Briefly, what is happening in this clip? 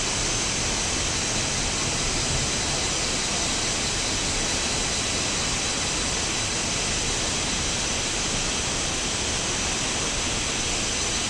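Steady forest ambience.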